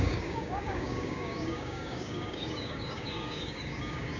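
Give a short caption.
A motor vehicle passing close by.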